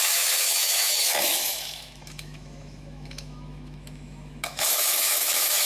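Cordless electric ratchet running in the ignition coil's mounting screws, in two bursts: one lasting about the first two seconds and a shorter one from about five seconds in.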